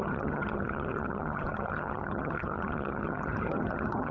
Strawberry Park Natural Hot Springs, CO, USA - Strawberry Hot Springs Hydrophone 2
Recorded with a pair of JrF hydrophones into a Marantz PMD661